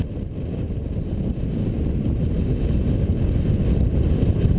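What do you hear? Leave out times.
Rushing wind buffeting the microphone of a camera mounted on a hang glider in flight: a steady low rumble.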